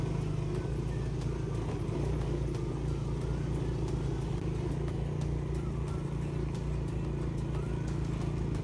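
Motorcycle engine running steadily while riding, heard as a constant low rumble.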